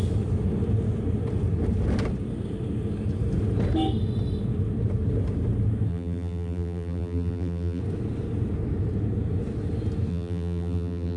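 Steady road and engine rumble from a moving car, heard inside the cabin. A sharp knock comes about one and a half seconds in, and a short high tone about three and a half seconds in.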